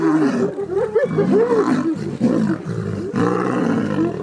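Lions snarling and growling at a crowd of spotted hyenas calling, many overlapping calls rising and falling in pitch.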